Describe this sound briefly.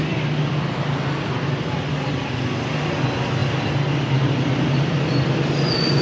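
Street traffic.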